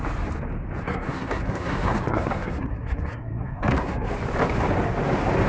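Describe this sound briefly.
Rustling of dried banana leaves and a plastic tarpaulin being handled and pulled over them.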